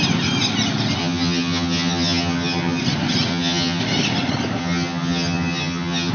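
Outdoor ambience of many short, high squeaky chirps from small animals, repeated irregularly throughout, over a steady low rumble.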